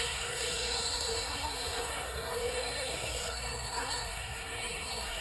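Electric motor and propeller of a Turnigy Bonsai flying wing in flight, a steady high-pitched whine. The pitch rises slowly to about three and a half seconds in, then eases back down a little.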